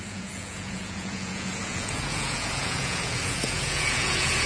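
A motor vehicle running on the road, a steady low engine hum with road noise, growing louder from about one and a half seconds in.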